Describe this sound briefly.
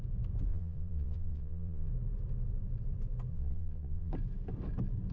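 Car driving in the rain: a steady, deep rumble of road and engine, with scattered light taps of raindrops hitting the car.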